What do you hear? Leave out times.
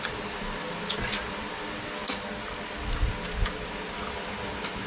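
Oyster shells clicking and clinking as the meat is picked from them by hand, with a few soft low chewing sounds, over a steady low hiss.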